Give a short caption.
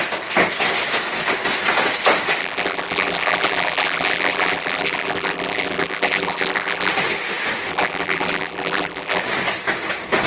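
Heavy rain falling: a dense, even hiss of countless small impacts that slowly grows quieter as the downpour eases off.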